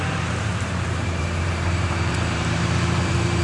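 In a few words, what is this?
car engine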